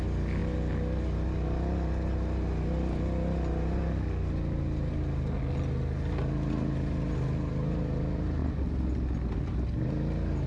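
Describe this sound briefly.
Yamaha sport quad fitted with a swapped-in MT-07 parallel-twin motorcycle engine, running steadily under throttle on a dirt trail, the revs rising and falling a little.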